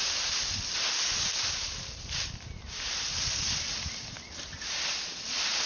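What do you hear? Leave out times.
Dry leaves and straw rustling and crunching as a garden fork digs into and turns a compost pile. The sound comes in several swells with short lulls between forkfuls.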